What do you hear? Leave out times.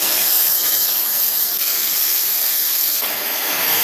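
Oxy-fuel cutting torch hissing steadily as it heats and cuts through steel plate.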